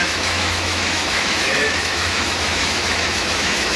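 Solna 225 sheet-fed offset printing press running, a steady mechanical running noise over a low hum.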